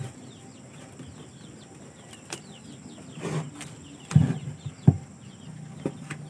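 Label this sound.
rooster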